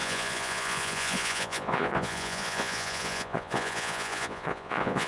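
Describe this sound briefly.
Heavy rusty steel channel handled on a plywood workbench: a few knocks.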